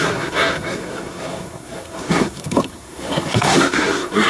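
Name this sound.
breathing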